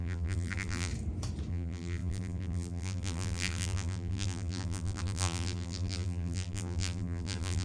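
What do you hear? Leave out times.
Dried chili peppers crackling and crinkling as they are handled and torn open and their stems pulled off by hand: an irregular run of small crisp crackles over a low steady hum.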